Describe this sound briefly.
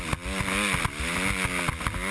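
Dirt bike engine running hard through snow, its pitch rising and falling constantly as the rider works the throttle.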